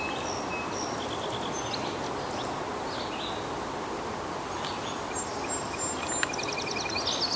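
Several songbirds chirping and singing over a steady outdoor hiss: scattered short whistled notes, a couple of quick repeated-note series, and a rapid trill near the end.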